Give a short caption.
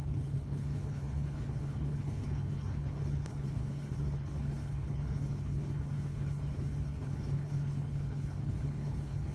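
Airliner engines and cabin noise heard from inside the passenger cabin on descent.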